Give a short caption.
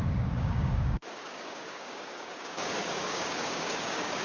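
Rushing ambient noise with no tone or voice, changing abruptly in blocks.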